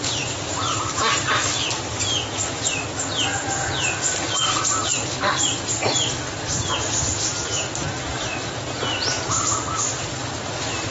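A bird calling over and over with short, high chirps that drop in pitch, about three a second, pausing for a moment past the middle. A few faint knocks sound among them.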